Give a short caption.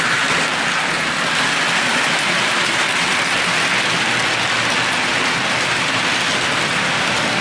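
HO-scale model freight train rolling on its track: a steady hiss of metal wheels on the rails with faint scattered clicks, a little louder while the cars pass close and easing slightly as the train moves off round the loop.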